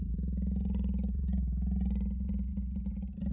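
A loud, low, steady rumble with a fast pulsing rattle to it. It starts suddenly and stops just before the end.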